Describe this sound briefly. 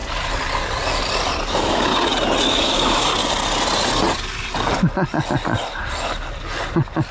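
Arrma Fury Mega 550 electric RC short course truck driving over loose dirt: the whine of its brushed 550 motor over the hiss and crunch of its tyres on dirt.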